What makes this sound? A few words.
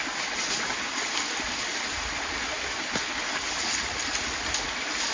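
creek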